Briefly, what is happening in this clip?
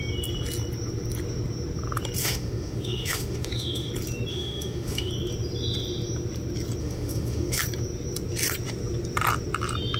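Hermann's tortoise biting and chewing crisp lettuce leaves.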